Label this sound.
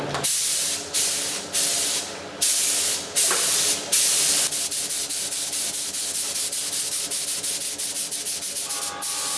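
spray gun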